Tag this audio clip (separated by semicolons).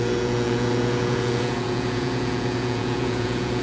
Heating-Up-Food; Kitchen; Machine; Microwave; Warm